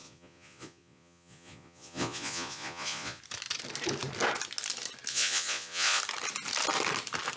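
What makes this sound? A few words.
card pack wrapper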